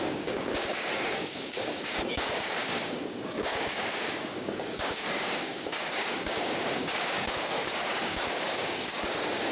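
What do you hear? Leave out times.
Fireworks going off nonstop and close by: a dense, loud barrage of bangs and crackling from aerial bursts, with no gap.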